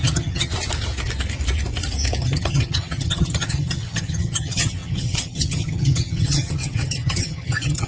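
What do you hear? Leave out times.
Young golden snub-nosed monkey biting and chewing lettuce leaves: many short crisp crunches and crackles, with leaves rustling, over a steady low rumble.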